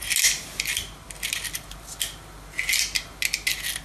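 Aluminium-bodied retractable utility knife being worked by hand: a series of short metallic clicks and scrapes from its sliding blade mechanism, the sharpest about half a second in.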